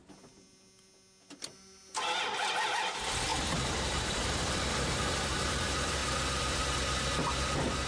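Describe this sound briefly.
Van engine with a dead battery, cranked on a lithium jump starter pack.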